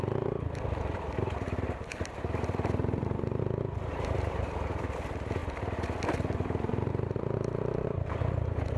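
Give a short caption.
Hero Honda CBZ Xtreme single-cylinder four-stroke motorcycle engine riding over a rough dirt trail.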